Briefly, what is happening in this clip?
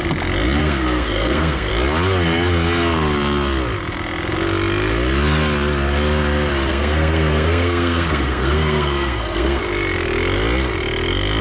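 Japanese enduro motorcycle's engine heard from the rider's seat, revving up and down again and again as the throttle is worked through turns.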